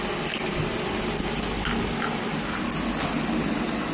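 Light plastic clicks and taps as a pug puppy noses, chews and pushes a small plastic cup across a stone floor, about nine irregular taps, over a steady background hum.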